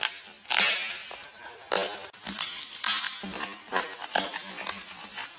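Small cardboard shipping box being opened by hand: tape and cardboard flaps tearing and rustling in a series of irregular sharp snaps, the loudest about a second and one and a half seconds in.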